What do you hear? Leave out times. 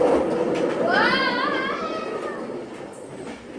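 Hard plastic wheels of a ride-on swing car rolling and rattling across a tiled floor as the rider pushes it along with her feet, in two long runs with a quieter stretch later. A voice makes a few short wordless sounds over it.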